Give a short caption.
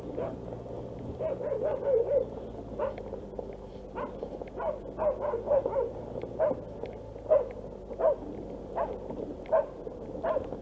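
Nissan Qashqai crawling over a loose, stony dirt track: short clicks and knocks from stones under the tyres over a faint, steady low engine hum.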